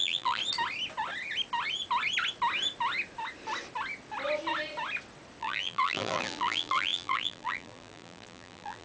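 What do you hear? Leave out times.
Guinea pig chattering.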